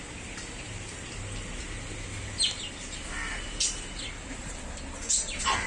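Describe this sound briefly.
Birds calling a few times in the background.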